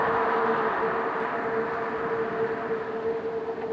Le vent passant à travers les barrières en métal du pont fait vibrer sa structure ce qui créé cet étrange son envoutant...
The wind passing by the bridge metal structure & fences make it vibrate resulting in this beautiful droning sound...
/zoom h4n intern xy mic